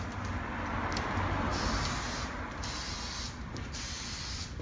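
Aerosol can of 3M Super 77 spray adhesive hissing in three short bursts with brief gaps between them, as the glue is sprayed onto the convertible top's fabric listings.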